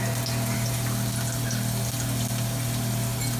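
Oil sizzling faintly in a wok on a gas burner, with scattered light ticks over a steady low hum.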